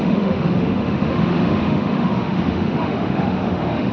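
Steady background rumble of road traffic.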